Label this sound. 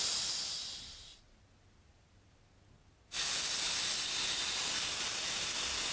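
air compressor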